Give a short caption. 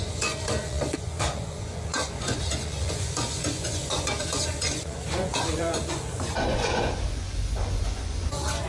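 Stir-frying in steel woks: a metal ladle repeatedly scrapes and clanks against the pans over the sizzle of food frying, with a steady low rumble beneath.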